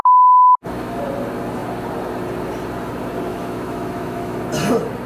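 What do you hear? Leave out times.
A censor bleep.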